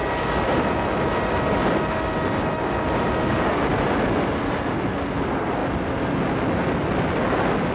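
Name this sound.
RC plane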